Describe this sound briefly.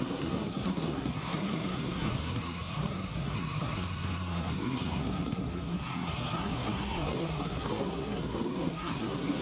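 FPV quadcopter's electric motors and propellers running in flight, a steady buzzing hum with a faint whine, picked up by the onboard camera along with wind noise.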